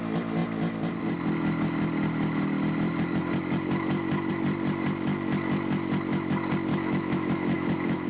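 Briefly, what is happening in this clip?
MZ ETZ 150's single-cylinder two-stroke engine idling steadily.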